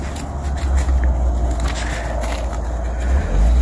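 A car's engine running with a low rumble as the car arrives, growing louder near the end.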